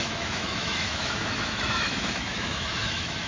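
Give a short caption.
Double-stack intermodal freight train rolling past at a grade crossing: the steady rumble of the container well cars' wheels on the rails, with a few sharp clacks.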